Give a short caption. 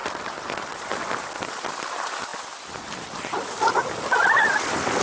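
Skis hissing and scraping over groomed snow on a downhill run, with wind rushing over the camera's microphone.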